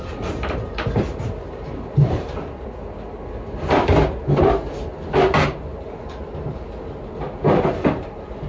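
Cupboard doors and drawers knocking as they are opened and shut: a run of four or five knocks a little before halfway, one louder knock later, and a light tap near the end.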